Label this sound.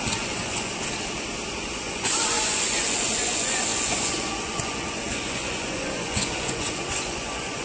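packing machine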